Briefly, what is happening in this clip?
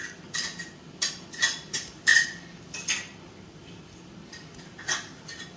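Metal spoon clicking and scraping as it spreads a wet egg-and-onion filling over rolled dough.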